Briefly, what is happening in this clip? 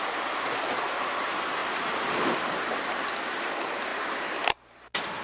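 Riding noise inside a Metra commuter rail car in motion: a steady rush and rumble of the wheels on the rails.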